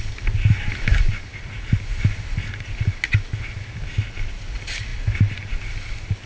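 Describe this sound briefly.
Skis sliding and scraping over snow, a hiss that swells and fades with each turn, over a low rumble and frequent small knocks as the camera rides over the bumpy snow.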